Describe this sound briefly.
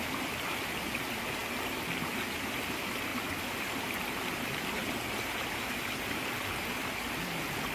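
Mountain trout stream running steadily, an even rush of water with no breaks.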